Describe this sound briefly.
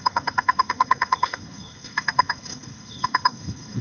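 Audible pedestrian crossing signal ticking.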